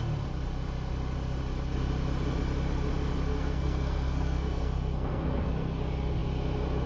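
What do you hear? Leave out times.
Motorcycle engine pulling uphill under throttle.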